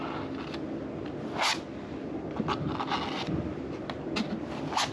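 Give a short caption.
Metal palette knife scraping and spreading modeling paste across a stretched canvas in many short, quick strokes at an uneven pace.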